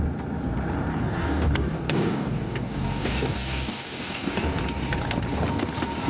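A heavy crushing machine running and breaking up material: a continuous low rumble with many sharp cracks and splintering snaps, and a thin steady tone above it.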